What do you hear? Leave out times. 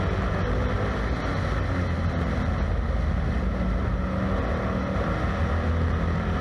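Stock car engine running flat out at race pace, heard loud from inside the car, its pitch shifting a little up and down.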